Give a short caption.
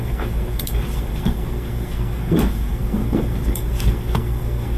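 Scattered, irregular clicks of a computer mouse and keyboard, over a low steady hum.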